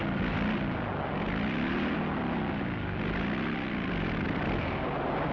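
Motorcycle engines revving over a dense, steady rush of noise, the pitch rising and falling several times.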